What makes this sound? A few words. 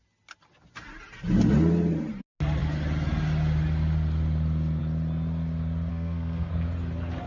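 car engine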